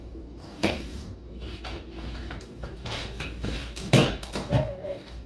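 Kitchen clatter of pots and dishes being handled: a series of separate clanks and knocks, the loudest about four seconds in, as dog food is got ready.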